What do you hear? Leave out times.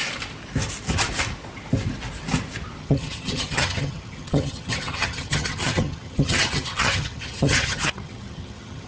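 Kitchen scissors snipping raw chicken thigh into pieces on parchment paper.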